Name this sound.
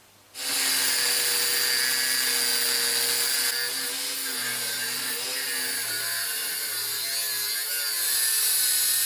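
angle grinder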